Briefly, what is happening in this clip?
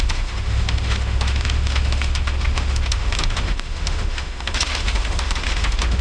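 Rain pattering and crackling on the windshield and body of a 2003 Dodge Ram Van, heard from inside the cab while driving, as dense irregular clicks. Under it runs a loud, steady low rumble of the van's engine and tyres on the wet road.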